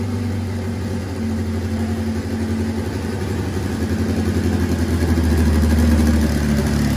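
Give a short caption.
Turbocharged B20 VTEC four-cylinder of a drag-race Honda Integra on a hub dyno, making a full-throttle tuning pull under boost. It runs steadily with one short blip.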